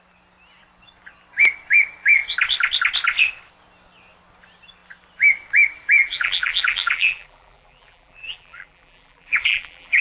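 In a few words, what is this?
bird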